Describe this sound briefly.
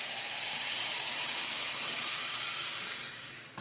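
Kitchen faucet running water into a stainless steel sink.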